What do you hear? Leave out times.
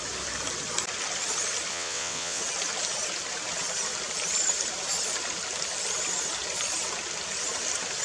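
Shallow creek water trickling and flowing steadily over stones.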